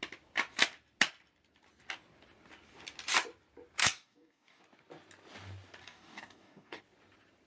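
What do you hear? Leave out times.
Sharp metallic clicks and clacks, about eight at uneven intervals, as a ZRODelta Zulu AR-style .223/5.56 rifle is handled and loaded with a magazine seated in the magwell.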